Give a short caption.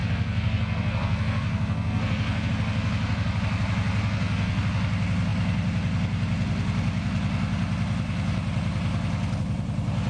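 Antonov An-2 biplane's nine-cylinder radial engine running steadily at taxi power as the aircraft taxis on grass, a loud low drone.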